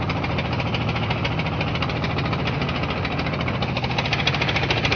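Inboard engine of a wooden motorised country boat (trawler) running under way, a steady, rapid knocking beat of firing pulses.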